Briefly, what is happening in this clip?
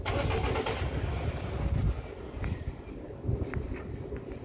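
A car going by on the road.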